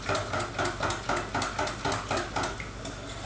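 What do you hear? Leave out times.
Wire whisk beating pancake batter in an enamel pot.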